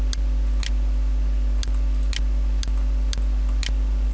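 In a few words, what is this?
ticking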